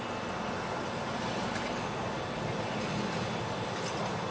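Steady low rumbling noise, even throughout with no distinct events.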